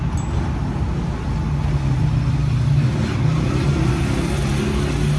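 A steady low motor rumble runs throughout. From about three and a half seconds in, a red-hot steel plier jaw is plunged into a bucket of water and gives a faint quench hiss.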